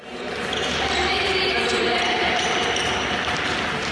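Indoor badminton hall din, fading in at the start: players' voices mixed with a few sharp cracks of rackets hitting shuttlecocks.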